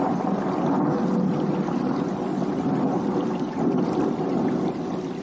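Thunder: a sudden loud clap at the start, then a rolling rumble that swells again about half a second in and about three and a half seconds in, dying away near the end.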